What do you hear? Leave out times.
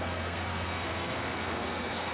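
Boeing 767-300 freighter's jet engines during its landing roll.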